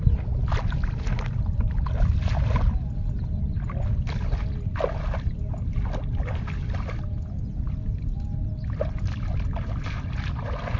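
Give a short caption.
Splashing and rustling as a person wades through a flooded rice field, with scattered sharp splashes and knocks over a steady low rumble.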